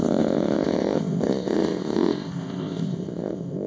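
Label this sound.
motorcycle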